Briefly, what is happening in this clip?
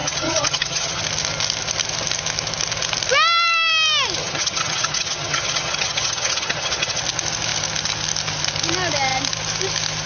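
A large fire in a burning wooden outhouse, crackling steadily over a steady low hum.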